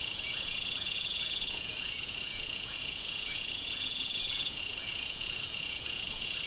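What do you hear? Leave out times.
Night insect chorus, crickets chirping in steady repeating pulses.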